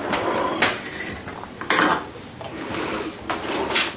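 Irregular knocks and light clatter of dishes and cutlery being carried.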